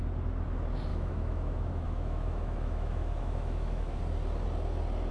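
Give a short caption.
Portable 12-volt electric air compressor running steadily as it inflates a repaired tubeless scooter tyre up to about 30 PSI.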